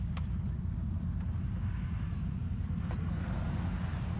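ATV engine running steadily, with water splashing as a quad ploughs through a muddy water hole.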